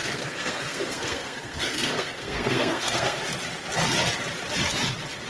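Heavy rain beating on a car's roof and windows, heard from inside the cabin, swelling and easing in gusts.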